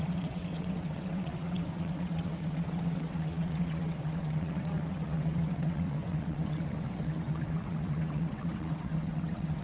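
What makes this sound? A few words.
fountain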